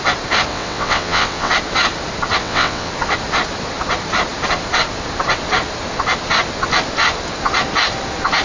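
Red-legged partridge calling: a long run of short, sharp notes, about three a second, faint and growing louder near the end.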